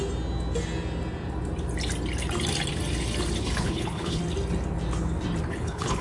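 Milk pouring from a jug into a stainless steel saucepan: a steady splashing stream of liquid that starts about one and a half seconds in.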